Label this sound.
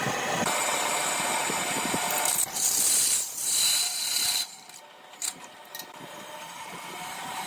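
drill press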